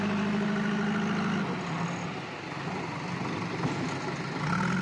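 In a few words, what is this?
backhoe loader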